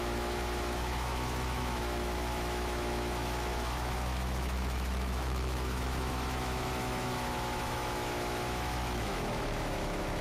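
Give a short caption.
Clipped-wing Cub's engine and propeller running loud at close range, with a steady rush of wind over the microphone on the landing gear.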